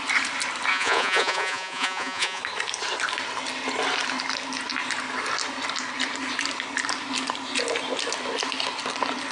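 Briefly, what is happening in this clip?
A maltipoo eating wet dog food from a ceramic bowl: wet smacking and lapping as it chews, a quick irregular run of small clicks and slurps that goes on throughout.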